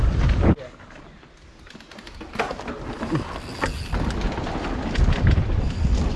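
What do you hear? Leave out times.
Mountain bike descending a dirt trail at speed: wind buffeting the camera microphone over the rumble and rattle of tyres and suspension on the rough ground.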